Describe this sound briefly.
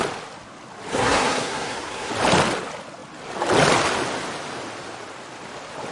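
Ocean surf.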